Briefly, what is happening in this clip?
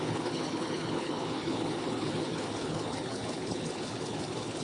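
Semi-automatic maxi-roll slitting and rewinding machine running steadily as it cuts and winds tissue paper: a continuous mechanical drone with a steady hum underneath and no breaks.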